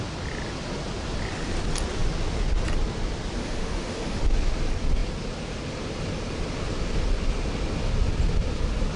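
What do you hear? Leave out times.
Wind buffeting an outdoor microphone: a loud, gusty low rumble that swells and dips.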